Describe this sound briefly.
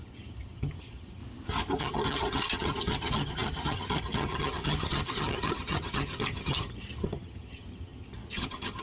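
Food being grated on a stainless steel box grater standing on a wooden cutting board.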